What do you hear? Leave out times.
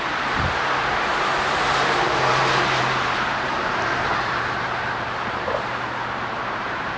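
A car passing on the road.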